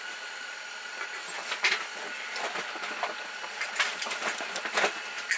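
Propane heater giving off a steady hiss with a faint thin tone in it. Over it, short bursts of fabric rustling and clicks come about one and a half seconds in and again several times between three and a half and four and a half seconds in.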